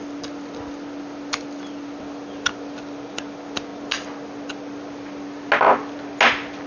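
Scissors snipping stray copper braid wires on a coax cable end: a series of small sharp clicks, irregularly spaced. About five and a half seconds in come two louder knocks with a short ring, over a faint steady hum.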